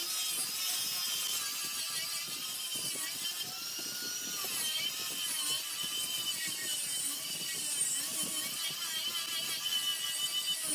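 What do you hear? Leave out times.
Angle grinder with a sanding drum running against the carved wooden rim of a vase, its high whine wavering as the pressure on the wood changes.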